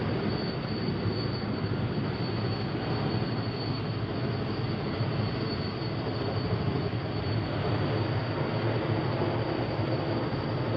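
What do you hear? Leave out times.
Helicopter running close by while it hovers and sets down: a loud, steady rotor and engine noise with a constant high turbine whine.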